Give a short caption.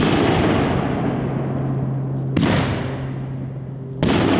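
Nishiki kamuro shells from a 500g firework cake going off.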